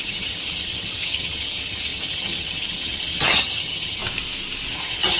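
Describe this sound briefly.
Chickpeas frying in a kadai on a gas stove: a steady sizzling hiss, with a few sharp knocks, the loudest one late on.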